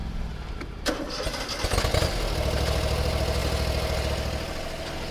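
Yakta mower running, with a sharp clunk about a second in, after which a steady whine and a heavier low rumble join the engine sound. The sound cuts off abruptly just before the end.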